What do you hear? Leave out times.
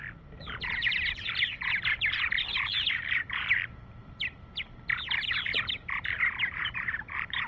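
Purple martins calling.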